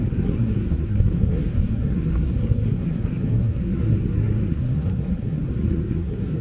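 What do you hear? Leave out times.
Wind buffeting the microphone aboard a sailing yacht under way, with water rushing along the hull, heard as a steady low rumble with a faint steady hum.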